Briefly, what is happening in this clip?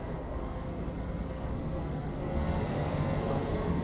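Mercedes-Benz O405N1 city bus heard from inside its passenger cabin while standing still, the engine running with a low rumble and thin whining tones that slowly rise and fall.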